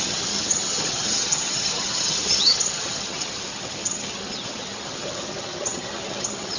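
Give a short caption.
Young olive-backed sunbird calling.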